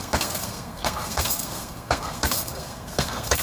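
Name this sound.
punching bag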